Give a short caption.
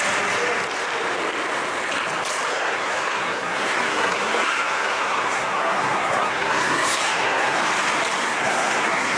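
Ice hockey skates scraping and carving on rink ice over a loud, steady hiss, with a few sharper scrapes.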